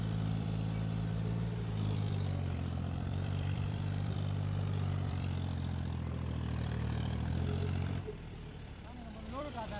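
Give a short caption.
Diesel tractor engines running under load, pulling cultivators through soil, with a steady low engine note.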